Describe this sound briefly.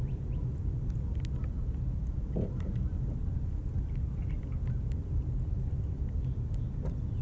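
Wind buffeting the camera's microphone: a steady low rumble with no let-up, with faint short high chirps scattered through it.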